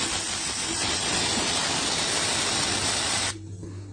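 Aerosol can of party string spraying in one continuous hiss, cutting off suddenly about three and a half seconds in.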